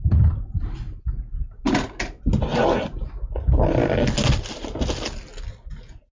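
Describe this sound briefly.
Trading-card packaging and cards being handled at a table: irregular scraping, rustling and clicking.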